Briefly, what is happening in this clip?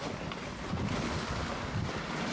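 Mountain bike rolling fast down a rough trail: tyres on dirt and stones, the bike rattling with many sharp knocks over bumps, and wind rushing on the microphone.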